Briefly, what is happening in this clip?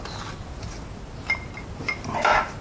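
A few light clicks and knocks of a pastry brush against a small cup of beaten egg, with faint brushing strokes on the pastry in between.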